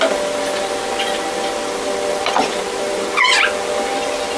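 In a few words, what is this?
tape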